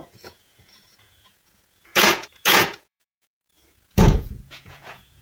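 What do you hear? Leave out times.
Pine crate boards and wooden blocks being handled and set down on a wooden workbench.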